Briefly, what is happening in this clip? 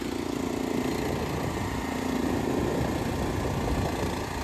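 Small gas engine on a wheel line irrigation mover running steadily, driving the hydraulic pump that powers the wheels' hydraulic motors.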